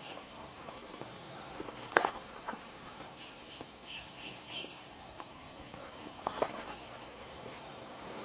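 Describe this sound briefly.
Steady high-pitched drone of insects, with a few sharp clicks and footsteps.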